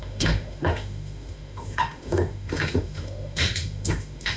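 Hand mixing lamb chops through thick gram-flour batter in a glass bowl: faint, irregular wet squelches and small taps, a few each second.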